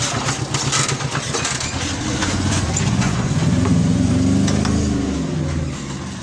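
A passing motor vehicle's engine running, its pitch bending up and down, loudest about four seconds in and fading near the end, with a few light clicks in the first seconds.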